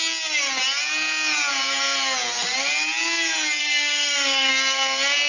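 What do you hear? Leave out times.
Rotary tool with a small cutoff disc cutting into the plastic housing of a refrigerator water filter along its seam. The motor's high whine sags in pitch whenever the disc bogs down in the cut and climbs back toward full speed when pressure is eased, over and over.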